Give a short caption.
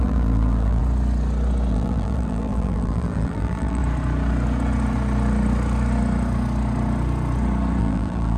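Small motorboat's engine running steadily under way, with water rushing along the hull.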